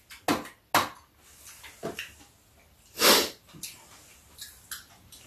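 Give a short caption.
Spoons and chopsticks clicking and clinking against ceramic bowls at irregular moments while two people eat soup, with a few short slurps.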